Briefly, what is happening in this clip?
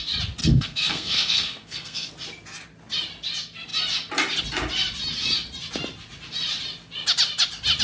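Zebra finch bathing in a pet water fountain, fluttering its wings and splashing in flurries over the steady trickle of the fountain's spout. A few dull low thumps stand out.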